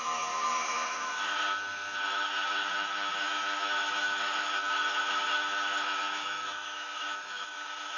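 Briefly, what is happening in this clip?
Bench grinder running a fine brass wire wheel, with a steady motor whine. Small binocular parts are pressed against the wheel in turns, adding a scratching hiss as the old black finish is stripped to bare brass.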